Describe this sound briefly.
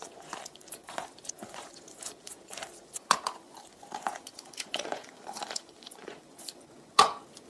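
Close-miked biting and chewing of crumbly chalk pieces coated in paste.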